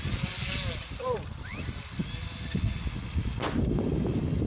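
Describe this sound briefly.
Small radio-controlled autogyro with an electric motor taking off and flying, heard as a faint high whine over an uneven low rumble that swells and fades.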